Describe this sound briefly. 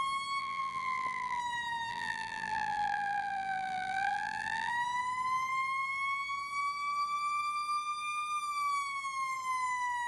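Fire truck siren wailing.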